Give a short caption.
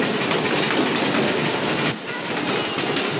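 Miniature steam engine running.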